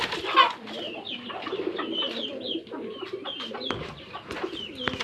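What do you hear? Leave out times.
Domestic pigeons cooing over and over.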